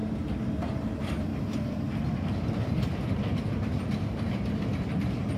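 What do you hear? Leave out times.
Hitachi Zaxis 210F amphibious excavator travelling on its pontoon tracks: the diesel engine runs steadily under a continuous rattle and clank of the track cleats passing over the pontoons.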